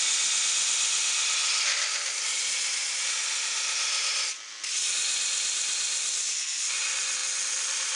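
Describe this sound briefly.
Homemade belt grinder grinding a steel cleaver blank: a steady, loud abrasive hiss of belt on steel.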